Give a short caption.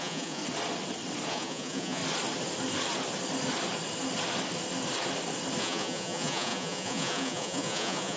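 Bobst 102 BMA hot foil stamping press running in production.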